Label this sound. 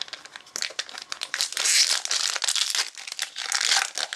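card pack wrapper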